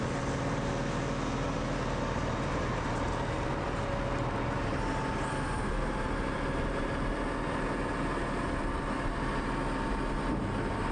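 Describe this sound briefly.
The Cummins ISC diesel engine of a Freightliner FL80 truck runs at a steady idle, a constant drone with several steady tones over it. It is driving the truck's hydraulics while the raised dump body is lowered.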